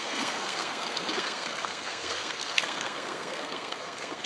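Shallow lake water lapping and rippling at the shore: a steady wash with small splashes and trickles.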